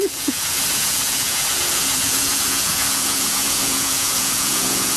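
Refrigerant hissing out of a window air conditioner's opened sealed line, a loud, steady hiss of escaping gas under pressure, which the scrappers take for Freon.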